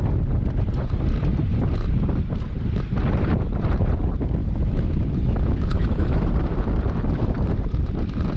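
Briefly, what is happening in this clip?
Wind buffeting a GoPro's microphone: a steady, loud rumble of wind noise, with a few sharp clicks scattered through.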